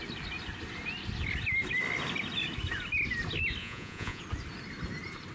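A small songbird singing a quick, twittering phrase of chirps and whistles for a few seconds, over a low outdoor rumble.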